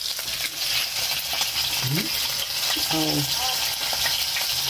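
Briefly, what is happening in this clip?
Small flour-coated fish deep-frying in hot oil in a pan.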